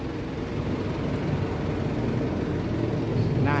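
Isuzu Elf NLR 55 BLX microbus's diesel engine idling, a steady low hum.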